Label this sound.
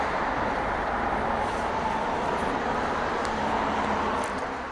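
traffic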